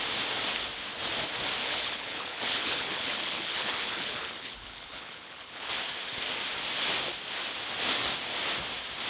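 Large clear plastic bag crinkling and rustling continuously as it is pulled up and off a chair, with a quieter lull about halfway through.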